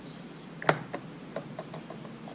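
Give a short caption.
Small metal clicks and clinks of transaxle gears and parts being handled and seated in the case by hand.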